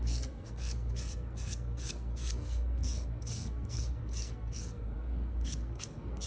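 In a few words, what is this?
nail file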